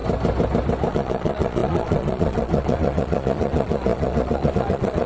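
Motorboat engine running steadily with a fast, even beat.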